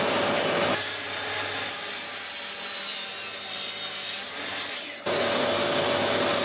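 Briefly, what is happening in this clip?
A Festool TS 55 track saw and its attached dust extractor running, a steady motor drone with one held tone.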